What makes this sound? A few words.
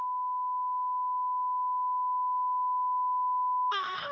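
test tone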